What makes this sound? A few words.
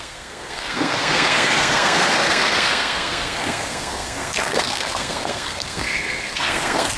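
ocean waves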